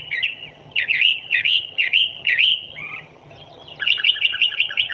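Northern mockingbird singing: a string of short, repeated, sliding whistled notes, then near the end a fast run of about eight quick notes a second.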